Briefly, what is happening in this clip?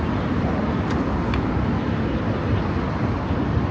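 Street traffic noise heard while cycling through city streets: a steady hum of passing vehicles.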